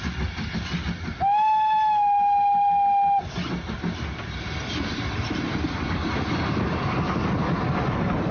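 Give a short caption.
Preserved Midland Railway Johnson 1F 0-6-0 tank engine running with its train, a steady rumble with rhythmic beats.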